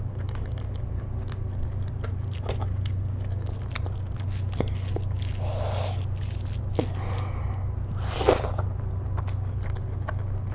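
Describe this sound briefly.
Close-miked eating by hand: mouthfuls of rice and mutton curry being bitten and chewed, with meat pulled off a mutton piece, full of small wet clicks and smacks and a few louder, longer wet sounds.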